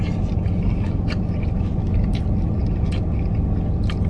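Peeling and chewing boiled shrimp: scattered small clicks of shell and crinkles of a plastic bag, over the steady low hum of an idling car.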